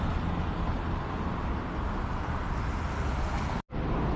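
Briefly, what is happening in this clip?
City street ambience.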